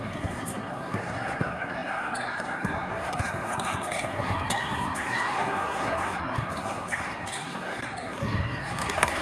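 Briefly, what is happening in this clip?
Basketball game sound in a reverberant gym: a ball dribbled on the hardwood court in repeated thuds, under steady crowd and player chatter.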